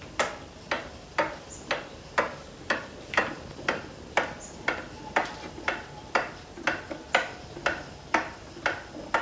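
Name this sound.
wall clock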